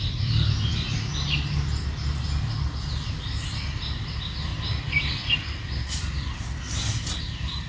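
Small birds chirping, a quick run of short high calls repeated throughout, over a low steady rumble. A few faint clicks come about five and a half to six and a half seconds in.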